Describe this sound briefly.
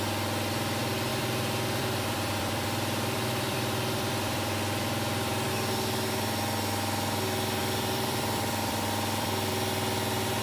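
Haas VF-3 CNC vertical mill cutting a pocket in an aluminium block with an end mill: a loud, steady machining drone of spindle and cut.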